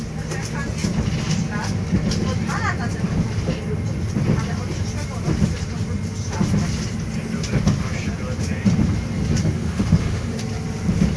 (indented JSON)
{
  "title": "Szklarska Poręba, Poland - (895) Train ride",
  "date": "2022-02-17 12:30:00",
  "description": "Binaural recording of a train ride from Szklarska Poręba Górna -> Szklarska Poręba Jakuszyce.\nRecorded with DPA 4560 on Sound Devices MixPre-6 II.",
  "latitude": "50.84",
  "longitude": "15.51",
  "altitude": "719",
  "timezone": "Europe/Warsaw"
}